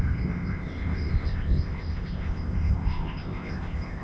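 Outdoor ambience with faint bird chirps over a steady low rumble. A high-pitched tick repeats evenly, about four times a second.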